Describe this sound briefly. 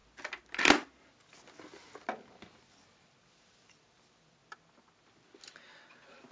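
Hard plastic knocks and clatter from motorcycle helmets being handled.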